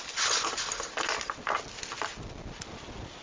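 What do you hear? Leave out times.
Small metal parts of a vintage balance scale clinking and clicking as its beam assembly is taken apart with a screwdriver and brackets and screws are set down on the bench. The light clicks are scattered.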